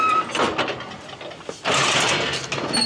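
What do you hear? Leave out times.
Galvanised-steel TE Pari Lenta cattle crush clanging and rattling as its gates and levers are worked, with repeated sharp metal knocks.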